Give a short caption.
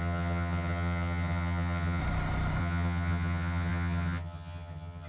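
Auto-rickshaw (tuk-tuk) engine running as it drives, heard from inside the open passenger cab. The low drone shifts in pitch a few times.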